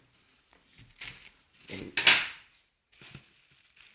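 Cardboard box and packaged fireworks being handled: a few short knocks and rustles, the loudest about two seconds in.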